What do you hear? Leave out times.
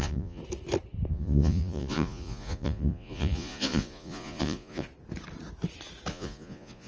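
Cardboard box being torn open by hand: irregular tearing and scraping of the cardboard tab and flaps, with scattered knocks and clicks of handling.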